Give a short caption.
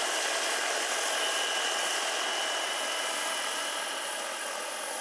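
Turbine engine and rotors of a large radio-controlled scale model Eurocopter EC-120 B Colibri helicopter in flight: a continuous turbine whine with several steady tones over rotor noise.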